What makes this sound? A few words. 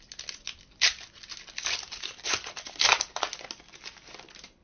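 card pack wrapper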